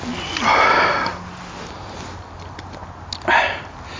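A man breathes out hard with a wordless, voiced exhale after knocking back a shot, then sniffs briefly near the end.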